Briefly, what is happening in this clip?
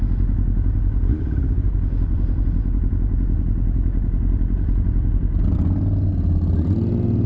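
2005 Yamaha YZF-R6's 600 cc inline-four running at low revs while filtering through slow traffic.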